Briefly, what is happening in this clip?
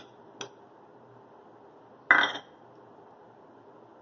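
A steel measuring cup and spoon knock against a glass mixing bowl as hung curd is scraped out.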